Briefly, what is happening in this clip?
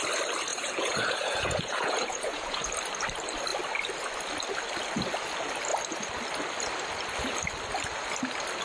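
Shallow rocky stream running over stones.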